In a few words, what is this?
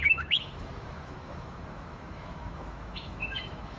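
bird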